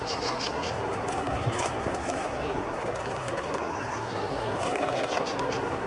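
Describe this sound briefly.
Sami leuku knife shaving curls down a wooden stick to make a feather stick: a few spells of short, quick scraping strokes over a steady outdoor hiss.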